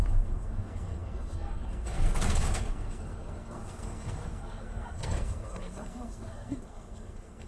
Agn s at work Gabriel Foré RadioFreeRobots